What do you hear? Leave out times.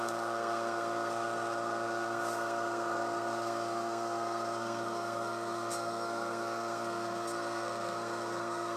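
A motor on the horse ambulance trailer starts suddenly and runs with a steady, unchanging hum.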